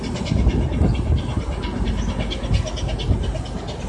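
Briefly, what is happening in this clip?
A boat's engine running steadily with a fast, even rhythm, under gusty low rumbles of wind on the microphone.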